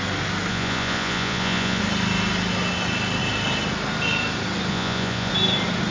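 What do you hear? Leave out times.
Twin WDG4 diesel locomotives approaching, their 16-cylinder two-stroke engines making a steady low drone that grows gradually louder.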